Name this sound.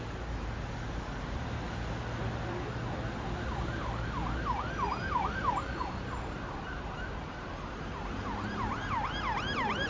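siren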